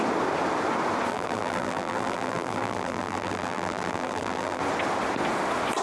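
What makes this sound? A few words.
tennis racket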